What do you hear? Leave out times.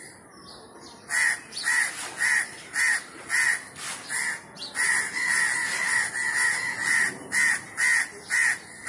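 House crows cawing.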